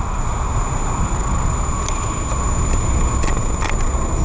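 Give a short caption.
Wind and rolling noise on a bicycle-mounted or hand-held camera riding along a city street with traffic.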